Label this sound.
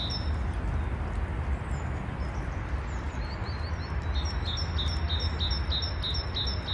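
songbird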